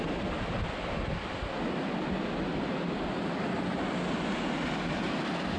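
Mountain stream rushing over rocks, a steady hiss of white water, with wind buffeting the microphone.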